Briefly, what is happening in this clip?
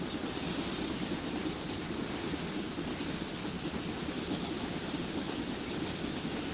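Loaded coal hopper wagons of a long freight train rolling past, a steady rumble and clatter of wheels on the rails, with a faint high wheel squeal running through it.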